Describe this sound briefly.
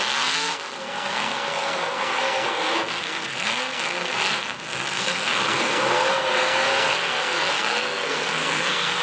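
Several demolition derby cars' engines revving up and down at once, their pitches rising and falling over each other, with a few sharp bangs of cars hitting each other.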